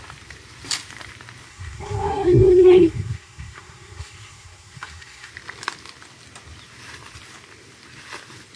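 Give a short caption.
Dry bamboo leaves and stems crackling, snapping and rustling as a bamboo shoot is harvested from a clump.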